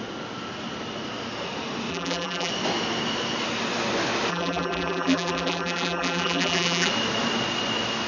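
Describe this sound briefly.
An R160 New York City subway train entering an underground station and slowing: the wheels rumble loudly on the rails.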